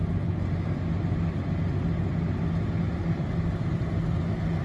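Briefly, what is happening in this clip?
Claas Lexion 8900 combine harvester running under load while cutting barley: a steady low diesel drone mixed with the whirring of its header and threshing machinery.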